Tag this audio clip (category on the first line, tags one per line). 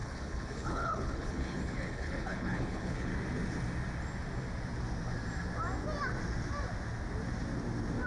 Soundscapes > Nature
alice-holt-forest
natural-soundscape
sound-installation